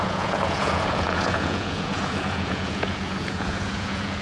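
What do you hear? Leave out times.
Pickup truck driving off on a gravel road: the engine runs steadily under the hiss of tyres on gravel, with a few small scattered pops.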